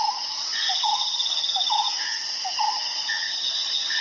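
Steady high-pitched drone of insects, with a bird's short notes repeating irregularly about every half second and a brief high trill about a second in.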